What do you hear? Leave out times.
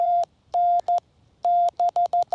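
Ham radio Morse code (CW): a single clean tone near 700 Hz keyed on and off in dots and dashes.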